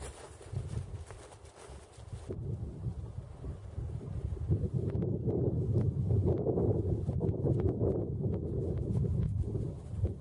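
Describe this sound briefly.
Wind buffeting the camera's microphone.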